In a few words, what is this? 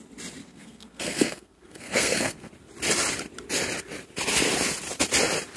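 snow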